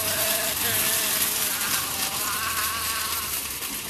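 Metal shopping cart being towed fast over a dirt and gravel road: a loud, steady rattling hiss from its wheels and wire basket, with a wavering buzzing whine over it.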